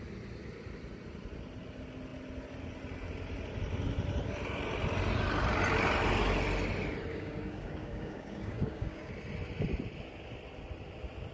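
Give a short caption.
A road vehicle passing by.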